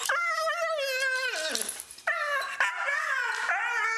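Australian Kelpie howling and whining in excitement at the prompt of a walk. It makes two long wavering calls; the first slides steeply down in pitch about two seconds in.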